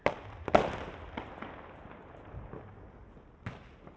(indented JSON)
{
  "title": "New Year's fireworks, Severodvinsk, Russia - New Year's fireworks",
  "date": "2014-01-01 00:20:00",
  "description": "New Year's fireworks.",
  "latitude": "64.54",
  "longitude": "39.78",
  "altitude": "7",
  "timezone": "Europe/Moscow"
}